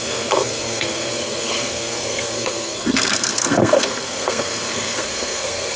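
A few sharp clicks, then a short rattling clatter about halfway through, from gear being handled in a fishing boat, over a steady faint hum and hiss.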